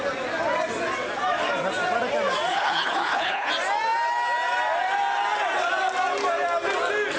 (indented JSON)
{
  "title": "Athens, Exarchia - Police arresting writer Dimitris Papachristou - 21.10.2009",
  "date": "2009-10-21 22:00:00",
  "description": "Police arresting the writer Dimitris Papachristou in front of Cafe Floral at Exarchia Square.",
  "latitude": "37.99",
  "longitude": "23.74",
  "altitude": "94",
  "timezone": "Europe/Athens"
}